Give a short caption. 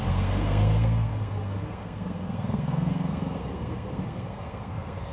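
Slow city traffic heard from inside a car: minibus and car engines running with a steady low rumble.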